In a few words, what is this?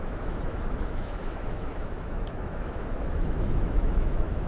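ambient noise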